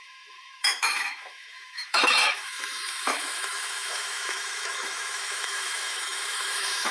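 A spatula clatters and scrapes against a stainless steel pot, loudest about half a second in and again about two seconds in. Then chopped onions sizzle steadily as they sauté in butter and oil.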